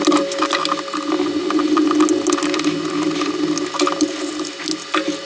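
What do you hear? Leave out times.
Scattered clicks and rustles of hard plastic being handled as a hot-air brush hairdryer is taken apart: the brush head is worked off and set down, and a screwdriver pries at the plastic housing.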